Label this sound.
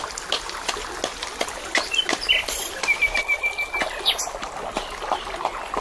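birds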